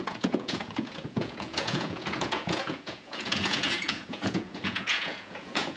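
Rapid clattering and knocking on a livestock trailer: sheep hooves on its slatted metal floor, and its metal gates and deck knocking and rattling as they are handled.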